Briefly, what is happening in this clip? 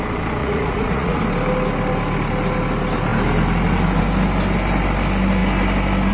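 Farm tractor engine running steadily as the tractor drives along, heard close up from the driver's seat.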